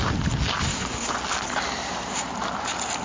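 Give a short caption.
A person's footsteps while walking, as faint irregular ticks over a steady outdoor background noise.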